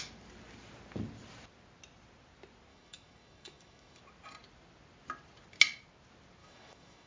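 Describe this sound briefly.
Steel engine parts clicking and clinking as they are handled and fitted into an open crankcase: valve tappets and the camshaft gear of a Briggs & Stratton L-head single being set in place, a scatter of separate sharp knocks.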